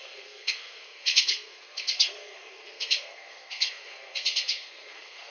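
Young starling giving short, harsh, high-pitched begging calls, about six bursts, some in quick runs of two or three, as it begs for the food held out to it.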